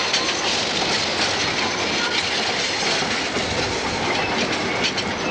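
Articulated tram passing close by, its wheels running on street rails with scattered clacks over a steady running noise.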